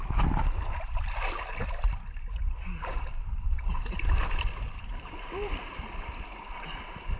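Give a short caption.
Shallow sea water sloshing and splashing around a person wading through it, heard close up from a camera held at the water's surface.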